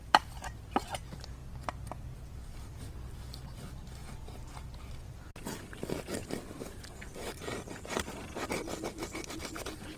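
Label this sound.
fish scaling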